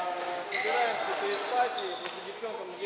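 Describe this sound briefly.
A squash ball being struck and hitting the court walls: an irregular series of sharp knocks, with voices talking in the background.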